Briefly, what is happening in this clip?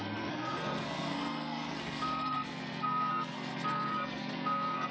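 Euclid R25 haul truck's Detroit Diesel 6-71 two-stroke diesel running, its revs rising and falling several times.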